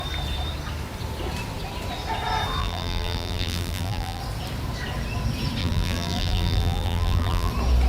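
Birds calling, with short chirps and a thin held whistle that comes back a few times, over a low rumble that grows heavier near the end.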